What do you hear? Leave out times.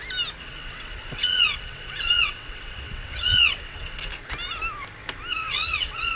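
A newborn kitten mewing: a run of about nine short, high-pitched mews that rise and fall.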